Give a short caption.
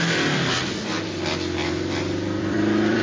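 Toyota Corolla KE35's four-cylinder engine and exhaust, heard loud from inside the cabin while driving.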